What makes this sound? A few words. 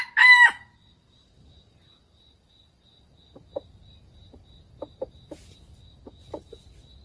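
rooster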